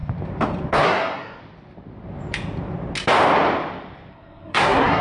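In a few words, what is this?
pistol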